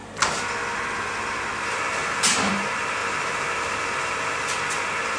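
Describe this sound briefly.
Metal tools and steel stock clinking and knocking.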